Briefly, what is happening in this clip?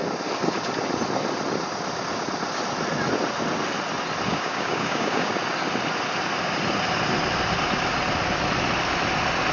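Diesel engine of a loaded Tata 2518 tipper truck running as it drives slowly over a dirt track.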